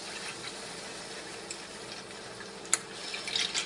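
Half-and-half cream poured in a steady stream from a glass measuring cup into a saucepan of hot roux. There is one sharp click about three seconds in, and a few lighter ticks near the end.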